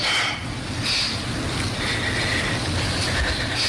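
Audience applause in a council chamber, loud and steady, breaking off as the speaker resumes.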